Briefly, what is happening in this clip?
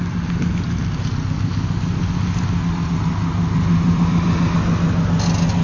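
2019 Subaru WRX STI's turbocharged flat-four engine running at low revs as the car rolls slowly up and stops, a steady low drone that grows louder as it comes close.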